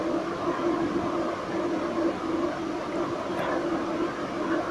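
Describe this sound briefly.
A steady low mechanical hum with an even faint hiss, as of an electric fan running in the room.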